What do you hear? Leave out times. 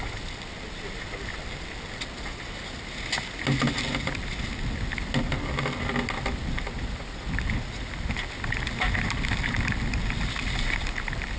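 Small boat out on the water: a steady low wind rumble on the microphone, with a few sharp knocks or clicks scattered through.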